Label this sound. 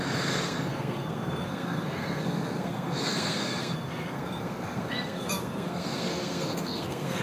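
breathing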